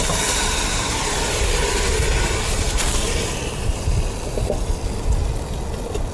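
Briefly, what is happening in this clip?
A short metallic clink as the hot billy can with the pie tin inside comes off the campfire.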